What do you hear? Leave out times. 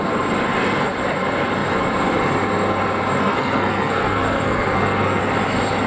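Boeing 787-8 airliner on the ground during pushback: a steady high whine over an even rush of noise, with a low hum underneath.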